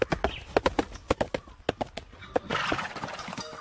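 A horse's hooves clopping: a run of sharp, irregular knocks, the sound of a rider arriving on horseback.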